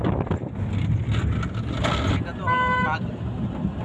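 A van driving on a rough road: steady engine and road rumble heard from inside, with one short horn blast about two and a half seconds in.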